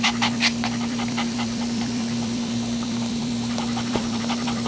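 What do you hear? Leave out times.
Mother dog panting after giving birth.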